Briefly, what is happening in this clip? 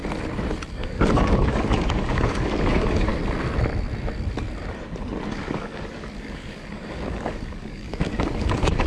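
Mountain bike riding fast down a dirt trail: tyres rolling over dirt and bumps while the bike rattles, mixed with wind on the microphone.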